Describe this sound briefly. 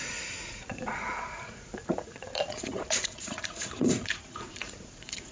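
Close-up mukbang eating sounds: chewing, lip smacks and sucking while crab and corn from a spicy seafood boil are eaten by hand. Scattered sharp cracks and clicks of crab shell being picked apart.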